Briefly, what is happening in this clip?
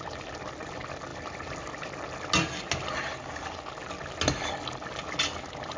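Metal spoon stirring a pot of thick mutton stew as it sizzles over the flame, with irregular clicks and scrapes of the spoon against the pot. The stew is being fried down to thicken the gravy.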